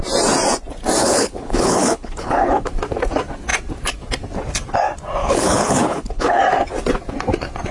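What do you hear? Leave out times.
Close-up slurping of instant noodles in soup.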